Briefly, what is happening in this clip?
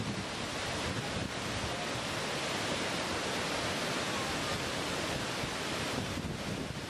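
Waterfall cascading over rock ledges: a loud, steady rush of water.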